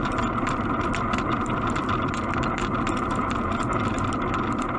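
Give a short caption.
Bicycle riding along a road, heard from a camera mounted on the bike: a steady road and wind noise with frequent irregular clicks and rattles from the bike and the mount.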